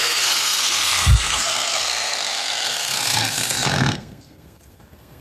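Hand-held angle grinder with a sanding disc, sanding a back angle into a piece of wood trim. Its whine falls in pitch as the motor winds down. There is a low thump about a second in, and the noise cuts off abruptly about four seconds in.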